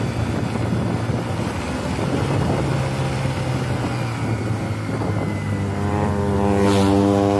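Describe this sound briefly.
Mitsubishi Fuso Canter truck's diesel engine running in a steady low drone as it pulls up a steep climb.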